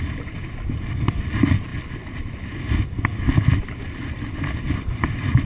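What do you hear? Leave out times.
Paddle strokes and water splashing and lapping against a stand-up paddleboard on calm water, coming and going unevenly, with some wind on the microphone.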